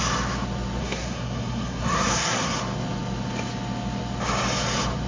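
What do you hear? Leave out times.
2B graphite pencil drawn across sketchbook paper in long diagonal strokes.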